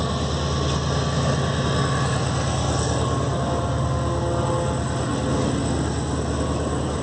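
HGMU diesel-electric locomotive passing close with its diesel engine running in a steady low rumble, followed by passenger coaches rolling over the track.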